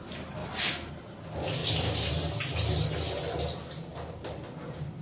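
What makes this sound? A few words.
water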